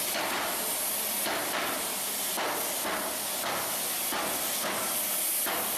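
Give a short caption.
Sledgehammers striking a red-hot steel boiler plate on an iron flanging table, hand-flanging a locomotive firebox tube plate.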